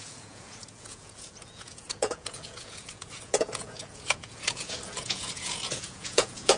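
A utensil scraping and tapping wet pet food out of a metal tin into a pet bowl: a string of short, sharp clicks and knocks at uneven intervals, starting about two seconds in.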